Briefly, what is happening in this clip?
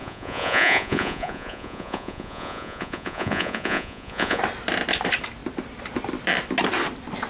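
Scattered clicks, knocks and rustling from things being handled and moved about.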